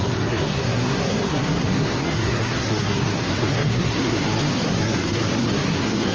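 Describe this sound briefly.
Model train running along the layout track: a steady rolling rumble of wheels and motor with a rushing hiss.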